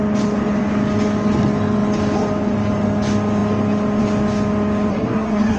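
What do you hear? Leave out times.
Cabin sound of a MAZ-203T70 trolleybus moving at steady speed: a constant electrical hum with several fixed tones over road rumble, with a few light rattles.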